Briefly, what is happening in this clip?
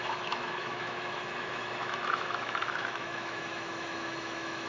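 Peach water poured in a steady stream from a plastic bottle into a tall glass over ice, with a steady hum underneath.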